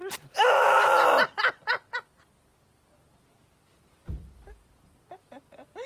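A leg-wax strip ripped off a man's shin with a sharp tearing snap, followed at once by his loud, strained yell of pain lasting about a second, then a few short gasps. A low thump comes about four seconds in, and small laughs near the end.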